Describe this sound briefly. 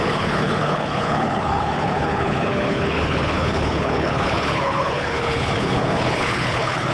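Steady road traffic noise from vehicles running and passing, with a continuous low engine hum.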